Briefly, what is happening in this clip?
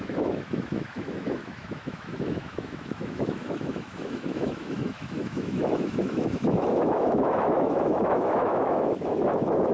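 Shallow mountain stream running over stones, a loud steady rushing noise that breaks off briefly a few times.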